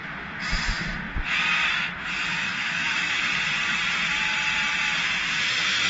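Huina 1580 metal RC excavator's electric gear motors whirring as the arm moves, in two short spurts and then one steady run of about five seconds.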